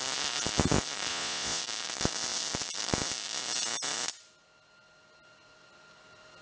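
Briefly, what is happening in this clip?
MIG welder tack-welding steel square tubing.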